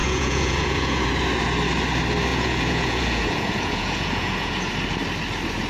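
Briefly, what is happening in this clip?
Komatsu WA300 wheel loader's diesel engine running steadily as the machine drives away, the drone fading gradually.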